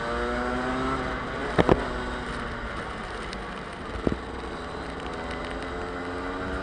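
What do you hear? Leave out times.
Rotax two-stroke kart engine heard onboard, revving up in pitch along each straight and dropping back into each corner, several times over. A few sharp knocks break in along the way.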